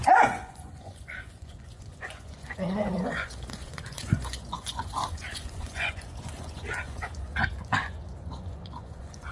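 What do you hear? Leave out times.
Small dogs play-barking while chasing each other: short sharp barks in scattered pairs.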